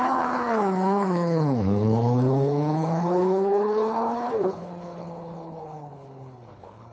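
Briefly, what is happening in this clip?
Zontes 700RR sports motorcycle engine revving hard, its pitch climbing and dropping again and again as it accelerates and shifts.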